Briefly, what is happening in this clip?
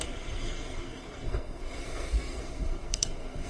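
Typing on a computer keyboard: irregular, uneven keystroke clicks with pauses between short runs.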